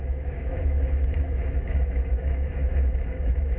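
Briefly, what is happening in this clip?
Steady low rumble of wind and road vibration on a handlebar-mounted camera of a road bicycle riding at speed.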